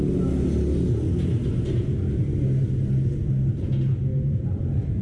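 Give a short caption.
Loud, steady low machine hum with a rumble underneath, running unbroken.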